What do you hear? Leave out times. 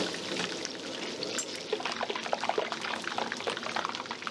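Battered pieces deep-frying in a wok of hot oil: a steady sizzle full of fine crackling.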